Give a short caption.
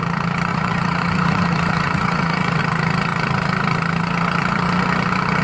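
Engine-driven rice threshing machine running steadily while rice sheaves are fed into its threshing drum, a continuous low engine hum with a noisy whirr on top.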